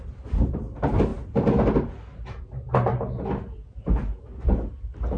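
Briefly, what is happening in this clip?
A string of irregular knocks, thuds and rustles from someone moving about a small room and handling things, like cupboard doors or drawers being opened and shut.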